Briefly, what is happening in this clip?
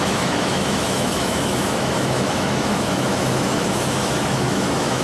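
Loud, steady industrial noise from an ISASMELT lead smelting furnace being tapped: a continuous hiss over a low hum.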